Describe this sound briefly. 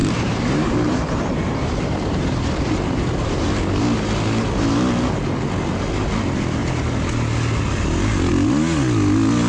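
2022 Kawasaki KX450's single-cylinder four-stroke engine revving hard on and off the throttle through a motocross race lap, heard from a camera mounted on the bike. Its pitch climbs and falls again and again as the rider accelerates, shifts and backs off for corners.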